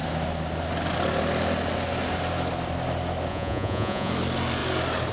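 Ferrari 599 GTO's 6.0-litre V12 idling steadily through its quad exhaust, heard close to the tailpipes.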